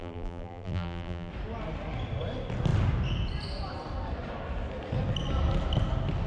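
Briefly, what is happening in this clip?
A football being kicked and bouncing on a wooden sports-hall floor, repeated short thuds, during a children's indoor game, with voices of players and spectators carrying in the large hall.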